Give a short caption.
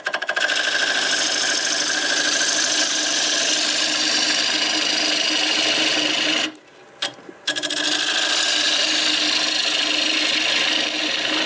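Half-inch bowl gouge cutting into a mimosa bowl blank spinning on a wood lathe at about 800 RPM, hollowing the inside.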